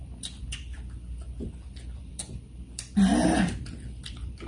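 Mouth sounds of people eating spicy instant noodles: scattered wet clicks and lip smacks of chewing, with a short hummed 'mm' a little past three seconds in.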